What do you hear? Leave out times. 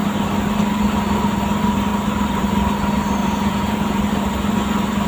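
A car's engine and road noise heard from inside the moving car.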